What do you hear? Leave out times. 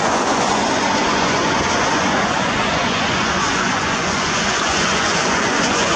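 Steady hiss of highway traffic on wet pavement.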